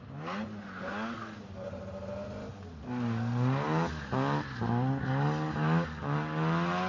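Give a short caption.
Mazda Familia Rotary Coupe's rotary engine revving hard around a cone course, its pitch climbing and falling with each burst of throttle.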